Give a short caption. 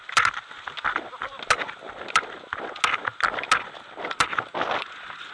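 Sharp clicks and knocks on a helmet camera over background voices.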